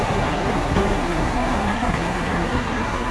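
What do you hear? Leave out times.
Heavy recovery truck's diesel engine running as it tows a truck tractor unit away.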